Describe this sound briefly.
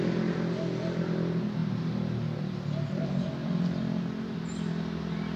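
Iveco Eurocargo street sweeper truck running: a steady engine drone that shifts in pitch a few times.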